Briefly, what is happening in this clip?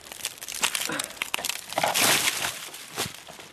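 Dry fallen leaves crunching and crackling underfoot as a person walks over leaf-strewn rocky ground and settles down to sit, in uneven steps.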